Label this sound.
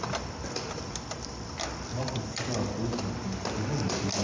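plastic trays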